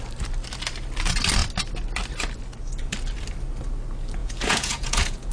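Aluminium foil crinkling and chopsticks clicking as grilled mackerel is picked apart on its foil wrapper, in short scattered bursts, the loudest about one and a half seconds in and again near five seconds.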